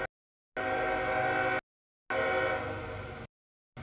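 Freight locomotive air horn sounding for a grade crossing as the train approaches: a blast ending just after the start, then two longer blasts of about a second each, with clean breaks between them.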